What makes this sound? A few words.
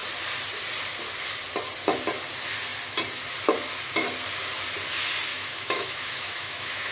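frying food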